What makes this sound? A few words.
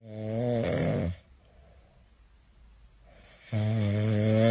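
cat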